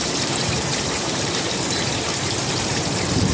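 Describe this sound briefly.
Flour-coated chicken pieces deep-frying in a pan of oil: a steady bubbling sizzle.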